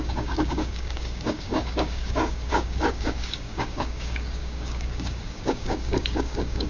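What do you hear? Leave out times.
Gum chewing close to the microphone.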